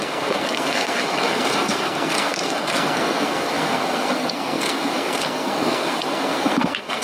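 Steady rushing outdoor background noise with a few light taps and rustles, and a brief louder clatter near the end.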